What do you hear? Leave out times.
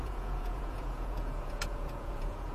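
Road traffic heard from a car stopped at an intersection: a steady low engine hum.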